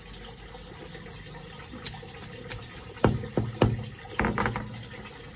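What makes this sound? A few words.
stone pestle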